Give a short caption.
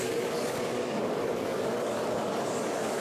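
A congregation reciting aloud in unison, a steady blurred murmur of many voices speaking together in a large church.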